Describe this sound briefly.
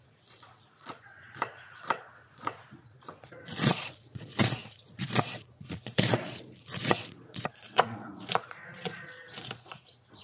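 Kitchen knife chopping onion on a wooden cutting board.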